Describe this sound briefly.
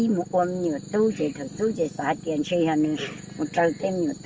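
An elderly woman speaking Hmong without a break, over a steady high-pitched drone of insects.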